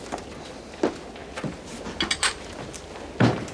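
Footsteps on a hard shop floor as people walk out, a few irregular heel knocks, with a sharper knock about three seconds in.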